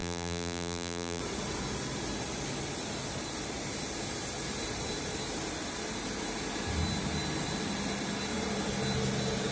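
A PVC wire extrusion line running: a steady machine whir with a thin high tone, joined by a deeper hum about six and a half seconds in.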